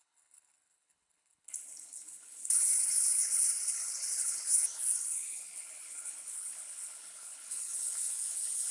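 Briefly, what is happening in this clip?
Chopped onion and tomato sizzling in hot oil in a metal pot.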